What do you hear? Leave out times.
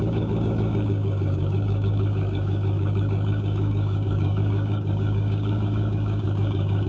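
2003 Mustang SVT Cobra's supercharged 4.6-litre V8 idling with the rough note of an exhaust leak: the downpipe, held by only one stud at the stock manifold, has been knocked out of place by bottoming out.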